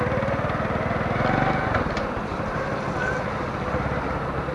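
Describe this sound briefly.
Small motorcycle engine running steadily at low road speed on a rough street.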